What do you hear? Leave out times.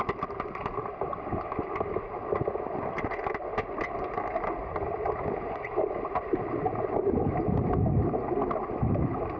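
Underwater pool sound heard through a submerged camera: a steady muffled rush and gurgle of water stirred by swimmers, with scattered sharp clicks and a few dull knocks.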